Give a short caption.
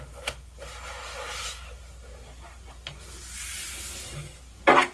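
Leather hides being handled: soft rubbing and swishing as a hand smooths the sheets and slides them across each other and the desk, with a few knocks.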